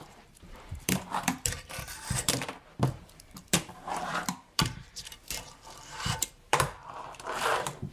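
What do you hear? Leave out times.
Tech Deck fingerboard clacking and knocking on a wooden ramp and tabletop: an irregular string of sharp clicks and knocks, with short scrapes of the wheels and tail in between.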